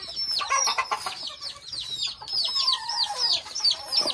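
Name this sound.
chicken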